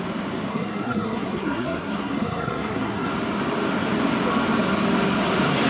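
Translohr guided tram on Michelin rubber tyres approaching, its running sound steady at first and growing louder over the last couple of seconds.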